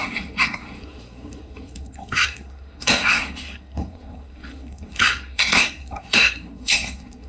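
Metal spoon stirring diced beef and vegetables in a ceramic slow-cooker crock, clinking and scraping against the pot in a string of sharp, irregular knocks.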